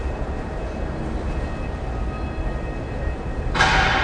U Stýblů Praha, Česká republika - Passage
live in the passage